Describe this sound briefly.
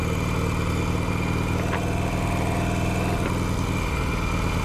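Harley-Davidson Sportster Iron 883's 883 cc air-cooled V-twin running while the motorcycle is ridden, its pitch rising and falling several times as the throttle is opened and closed.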